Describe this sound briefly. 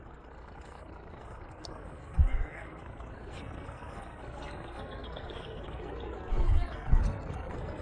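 Wind gusting against the microphone.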